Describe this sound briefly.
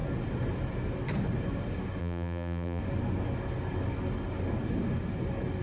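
Empty grain hopper wagons rolling past close by: a steady rumble of wheels on the rails.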